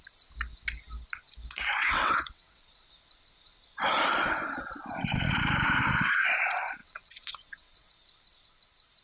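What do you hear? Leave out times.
Close-miked mouth sounds from a voice actor: wet licking noises and breathy sighs in irregular bursts.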